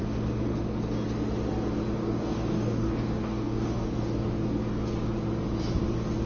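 A steady low machine hum, with faint rustling and scraping of a hand mixing and kneading flour dough in a stainless-steel bowl.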